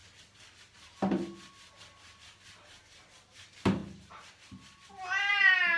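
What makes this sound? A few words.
cat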